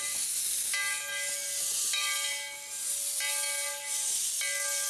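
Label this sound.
steam locomotive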